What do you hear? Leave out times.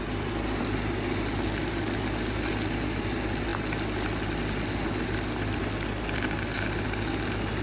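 Spicy broth simmering in a clay hotpot on a tabletop burner.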